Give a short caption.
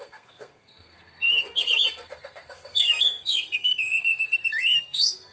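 Oriental magpie-robin singing.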